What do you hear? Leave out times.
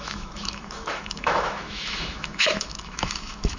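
Maltese puppies crunching dry kibble, a run of quick, irregular crisp clicks as they chew and pick pieces off the plate.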